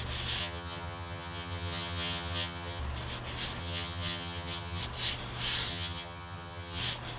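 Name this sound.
drawing stick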